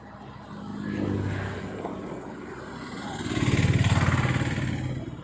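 Engine noise swells and fades twice, a smaller rise about a second in and a louder one around three and a half seconds in, over a steady low engine hum.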